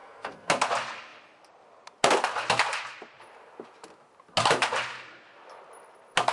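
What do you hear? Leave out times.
Pistol shots from several shooters in a slow-fire precision final.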